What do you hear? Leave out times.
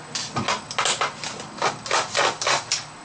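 Irregular sharp clicks and taps of a screwdriver and small screws against the plastic base of a Dell Vostro 3550 laptop as its screws are taken out and the case is handled.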